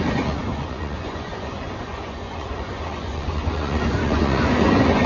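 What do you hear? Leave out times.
Red-and-grey LHB passenger coaches of an express train rushing past at speed: a steady roar of wheels on rail.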